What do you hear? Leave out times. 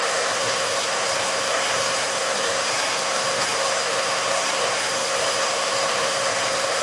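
Upright vacuum cleaner running steadily: a constant motor whine over a rush of air, with no change in speed.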